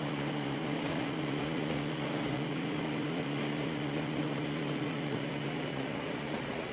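Yamaha R1's inline-four engine running at steady revs while the bike cruises in slow traffic, with a constant rush of wind on the microphone.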